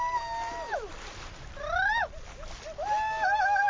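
A person's voice making long, high wordless calls of excitement: a held call that slides down at its end, a short quick rising one, then another held, wavering call. Water splashes and sloshes underneath.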